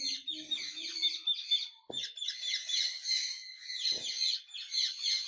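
Many small pet parrots chattering and chirping at once, a continuous mix of rapid, overlapping high calls.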